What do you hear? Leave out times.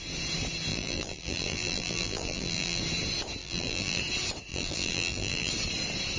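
Steady loud whir and hiss of a forge's air blower running, with a few brief dips.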